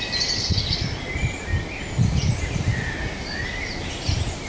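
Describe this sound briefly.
Several songbirds chirping and singing over a steady outdoor hiss.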